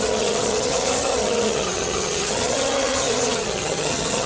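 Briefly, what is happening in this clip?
ZMR250 FPV racing quadcopter's brushless motors (2204 2300kv with Gemfan 5045 props) spinning up and flying. A buzzing whine whose pitch rises and falls with the throttle.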